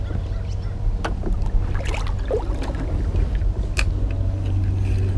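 Steady low rumble on a camera microphone mounted on a kayak, with a handful of sharp clicks and knocks from fishing gear on the kayak, one about four seconds in.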